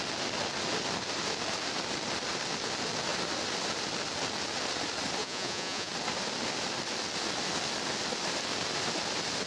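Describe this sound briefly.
Heavy rain falling steadily: a loud, even, dense hiss of countless drops.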